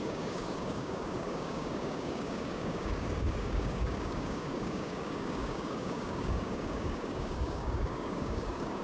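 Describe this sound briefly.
A river running steadily over granite, a constant rushing of moving water.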